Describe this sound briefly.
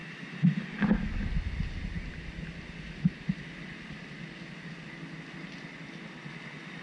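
Steady hiss of rain over the lagoon.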